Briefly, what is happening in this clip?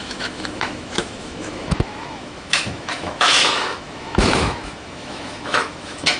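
Irregular light clicks and taps.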